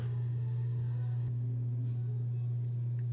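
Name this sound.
pouring liquid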